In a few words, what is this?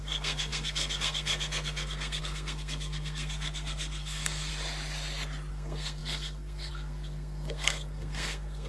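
rag rubbing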